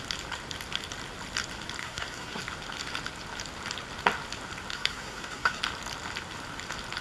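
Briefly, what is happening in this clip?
Underwater crackle on the seabed: a steady, dense patter of tiny clicks and pops, with a few sharper clicks standing out.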